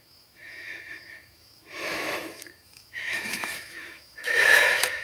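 A man breathing hard, four heavy breaths about a second apart that grow louder, winded from the digging work.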